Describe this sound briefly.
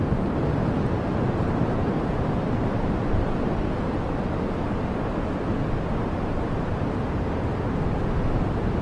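Wind blowing on a GoPro's microphone over the wash of distant surf.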